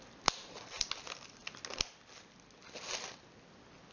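Clear plastic film crinkling as it is handled and pulled snug around a paper cup, in a few short crackles with sharp clicks in between.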